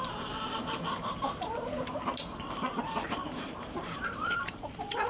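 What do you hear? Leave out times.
Chickens clucking.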